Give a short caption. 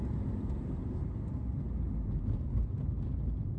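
Steady low road and engine rumble inside the cabin of a moving car.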